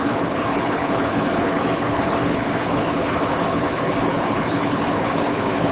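Steady mechanical hum and hiss of room air handling, with a few faint steady tones held throughout.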